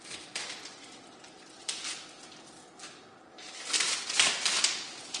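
Scattered light clicks and knocks of things being handled, then a louder rustling, scraping stretch from about three and a half seconds in, as items and drawer organizers are moved about.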